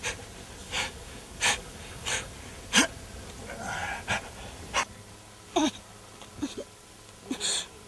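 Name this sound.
breathing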